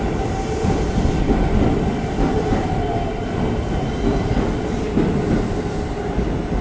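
A Toei 5300-series electric train pulling in alongside the platform: a steady rumble of wheels on rail with high, steady whining tones over it.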